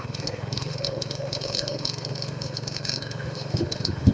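An engine running steadily, a low drone with a light rattle over it.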